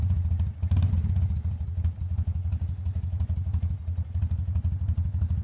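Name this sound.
motorcycle engine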